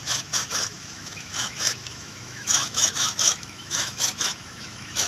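Folding pruning saw cutting through a cassava stem: quick back-and-forth strokes, about five a second, in short runs with brief pauses between.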